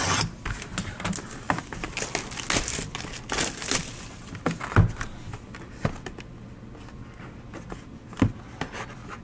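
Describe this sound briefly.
Hands handling a trading-card box and cards, with scattered taps and clicks.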